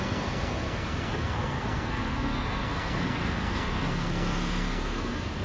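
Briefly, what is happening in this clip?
Steady street traffic noise from motor vehicles, with a low rumble throughout and a few louder swells as vehicles pass.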